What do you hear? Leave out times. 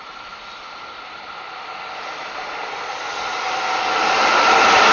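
Long container freight train passing at speed.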